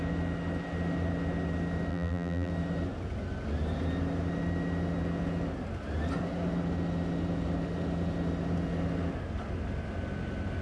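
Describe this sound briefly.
Heavy diesel engines of a Vögele Super 1800 asphalt paver and a dump truck running steadily while the truck tips asphalt into the paver's hopper, with a machine hum that cuts in and out several times and a high whine that steps up and down in pitch.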